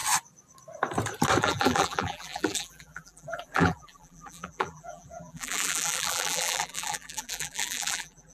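A toothbrush scrubbing a clear plastic phone case for the first half-second, then handling noises. A single sharp click about three and a half seconds in is the loudest sound, and a crinkling rustle of a sachet or packet being handled runs about five and a half to six and a half seconds in.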